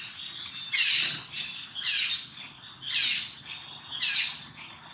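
A bird calling over and over, about once a second: five short, harsh, high notes, each sliding downward.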